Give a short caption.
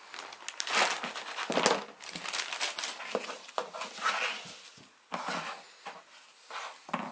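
A clear plastic bag crinkling as foam helmet liner pads are handled and taken out of it, in dense irregular rustles.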